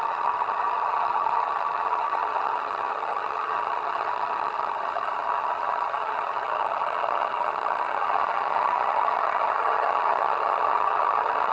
Unnamed Road, Köln, Germany - Hydrophone recording barge boat docking.
Hydrophone recording barge boat docking.
(Recorded with Zoom H5, DolphinEar Pro hydrophone)
Nordrhein-Westfalen, Deutschland, 22 March 2020, 15:45